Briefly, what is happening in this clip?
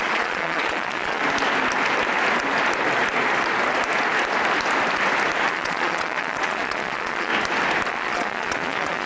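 Theatre audience applauding steadily: a dense, even clapping that holds at one level.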